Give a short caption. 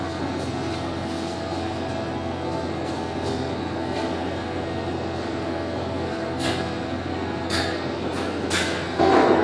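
Steady mechanical hum of workshop background noise.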